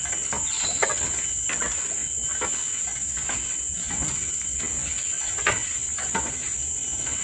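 Steady high-pitched drone of a forest insect chorus, with scattered light clicks and crackles over it.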